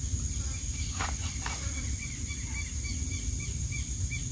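Steady high-pitched insect drone, with a row of faint short chirps and a low rumble underneath.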